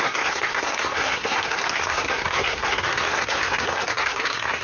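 A group of people clapping their hands, steady and continuous.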